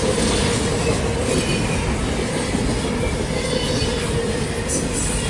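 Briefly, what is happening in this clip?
Norfolk Southern intermodal train at a grade crossing.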